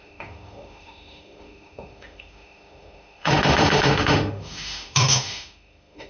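Wooden spoon knocked against the rim of a nonstick pan of curry: a sudden loud clatter about three seconds in, then a second, shorter sharp knock about a second and a half later.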